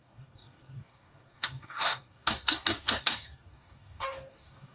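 Metal kitchen utensils clinking and tapping: two single clicks, then a quick run of about five, and one more near the end.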